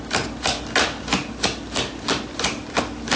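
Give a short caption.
Tarot deck being shuffled by hand.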